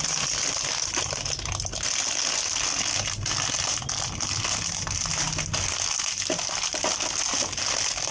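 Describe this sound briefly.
Clear plastic bags crinkling as they are handled and pulled open, with many small sharp clicks and taps throughout.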